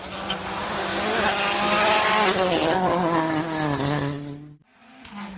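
A World Rally Car's turbocharged four-cylinder engine running hard as it comes past, growing louder to a peak about one and a half seconds in, then its pitch falling as it goes by. The sound cuts off abruptly about four and a half seconds in, and another rally car's engine is heard approaching at a distance.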